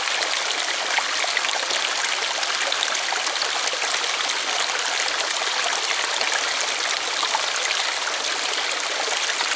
中路坑溪, 桃米里 Puli Township - Stream sound
Stream sound
Zoom H2n Spatial audio
Puli Township, 投68鄉道73號, 13 July 2016, ~07:00